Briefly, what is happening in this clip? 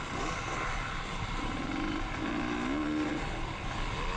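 Off-road racing motorcycles running at full throttle and backing off, their engines revving up and down.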